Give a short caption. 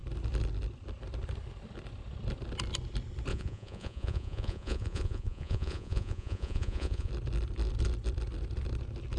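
Bicycle rolling over a forest dirt path, with wind buffeting the microphone in an uneven low rumble and frequent small clicks and rattles from the bumps.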